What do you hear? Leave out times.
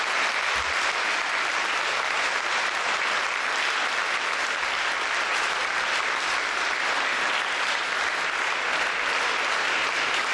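Audience applauding steadily in a concert hall after a piano performance.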